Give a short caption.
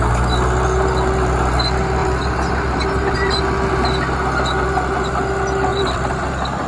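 Heavy diesel engine of earth-moving machinery running continuously, its note swelling and easing as the load changes.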